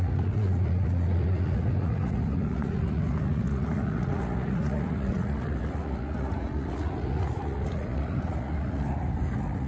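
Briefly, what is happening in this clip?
Steady rumble of road traffic from a nearby highway.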